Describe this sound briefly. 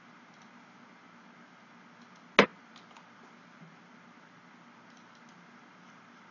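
Computer mouse clicking.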